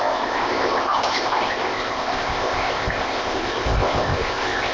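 Steady rush of swift-flowing river water.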